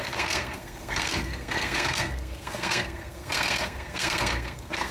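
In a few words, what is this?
box grater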